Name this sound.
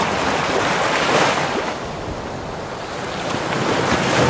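ocean waves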